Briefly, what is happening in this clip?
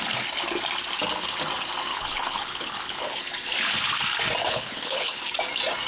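Tap water pouring into a stainless steel pot of hard-boiled eggs in a sink, splashing steadily.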